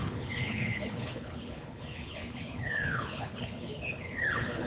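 Birds calling: a downward-sliding call heard twice, about a second and a half apart, among short high chirps, over a steady high insect drone.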